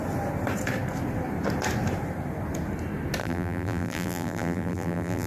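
Scattered small plastic clicks and taps from a white plastic power bank casing being handled, about eight in all, the sharpest about one and a half seconds in, over a low steady hum.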